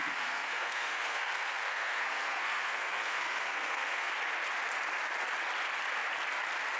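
Dinner guests applauding: steady, sustained clapping from a roomful of people.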